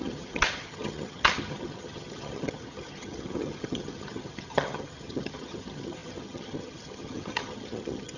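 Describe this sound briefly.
Steady rain against a window with a wood fire crackling.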